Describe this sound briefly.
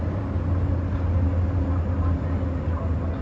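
Heavy diesel truck's engine running steadily, heard from inside the cab.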